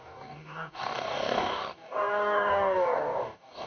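A man making playful growling, roaring noises at a baby: a short low voiced sound, then a loud rough growl about a second in, then a long drawn-out roar that sinks slightly in pitch and stops near the end.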